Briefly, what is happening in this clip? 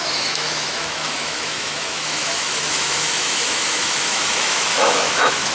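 Street traffic: cars passing close by, a steady rush of road and engine noise.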